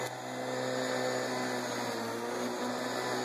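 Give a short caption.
Bosch Rotak 32 electric lawnmower's motor and belt-driven blade switched on and running steadily, its pitch dipping briefly a few times.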